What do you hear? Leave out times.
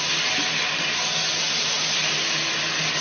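Shrimp, minced pork and sator beans in shrimp-paste sauce sizzling in a hot wok as they are stir-fried with a wooden spatula: a steady hiss.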